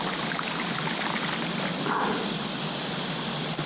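Steady, even rush of creek water, with a few faint clicks and rustles and a louder scratchy rustle near the end.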